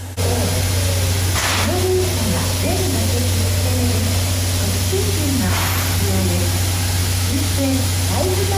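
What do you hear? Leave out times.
C11 steam tank locomotive standing with steam up.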